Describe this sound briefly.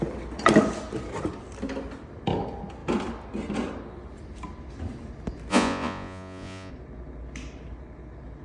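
Handling noise as one LED light bar is taken off a wooden board and another is set in its place.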